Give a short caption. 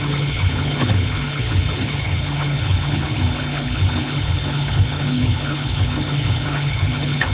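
Roland MDX-40 desktop CNC mill with its rotary fourth axis, spindle running and a small end mill cutting a jeweler's wax ring blank in one deep pass.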